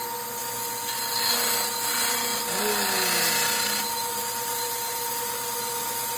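Wet model trimmer's motor and grinding wheel running with a steady hum; the louder grinding noise drops away just after the start as the stone model comes off the wheel, returning briefly a couple of times before the machine runs on alone.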